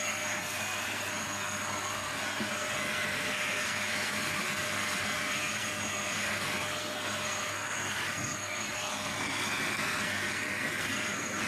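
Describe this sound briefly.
Dyson DC33 upright vacuum cleaner running steadily, its hose sucking up dirt: a rush of air with a steady whine from the motor.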